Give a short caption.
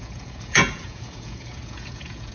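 Rice being spooned into the biryani pot in a layer: faint soft spooning sounds.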